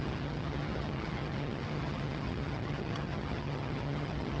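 Steady rush of a swollen river's fast white water running over rocks.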